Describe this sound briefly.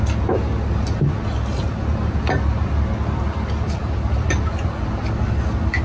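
Ceramic spoon and chopsticks clinking and knocking against porcelain soup bowls while eating, a handful of separate light clinks over a steady low hum.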